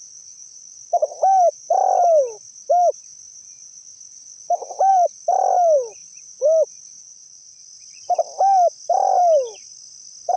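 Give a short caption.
Spotted dove (tekukur) cooing.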